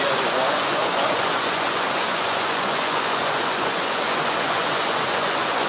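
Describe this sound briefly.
Mountain stream rushing and cascading over rocks.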